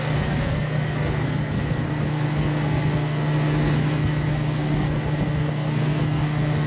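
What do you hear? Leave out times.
Small boat's outboard motor running steadily at cruising speed, with wind buffeting the microphone and water rushing past the hull.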